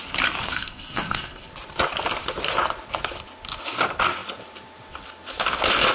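Scattered light clicks and short scratchy rustles, irregularly spaced, with the loudest cluster about a second before the end.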